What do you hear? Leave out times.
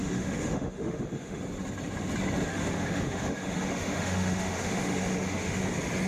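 Kubota DC-70 Plus rice combine harvester cutting rice: its diesel engine runs at a steady pitch, a constant low hum under the rushing noise of the cutting and threshing machinery.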